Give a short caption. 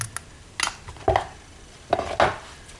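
Clicks and knocks of a plastic embossing-powder box being handled and shut and a small tile being set down.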